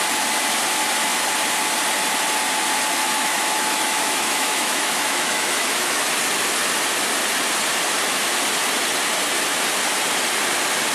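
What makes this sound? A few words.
car wash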